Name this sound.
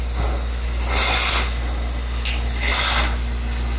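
atomizer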